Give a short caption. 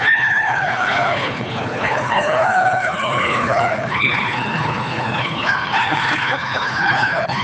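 Many roosters crowing over one another without pause, mixed with chickens clucking, from a barn full of caged poultry.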